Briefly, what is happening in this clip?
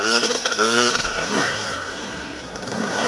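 KTM dirt bike engine being ridden hard on a rough trail, its note climbing and dropping again and again with the throttle. A few sharp knocks break in.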